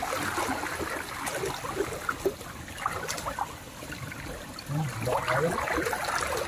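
Shallow river water flowing and trickling, with scattered small splashes and ticks. A voice is heard briefly about five seconds in.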